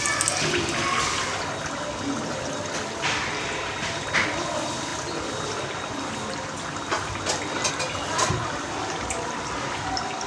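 Spring rolls deep-frying in hot oil: a steady sizzle with scattered sharp pops and crackles.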